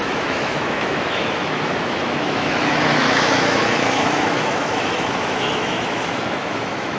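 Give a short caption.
Traffic on a city street.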